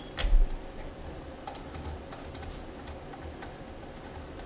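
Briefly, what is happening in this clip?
Small clicks and knocks of hands working wires and a cover into an electrical junction box.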